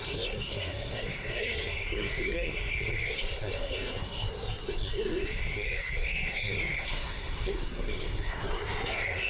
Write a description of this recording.
Près du Sierroz le chant matinal des merles, passage de goelands, puis pigeons ramiers.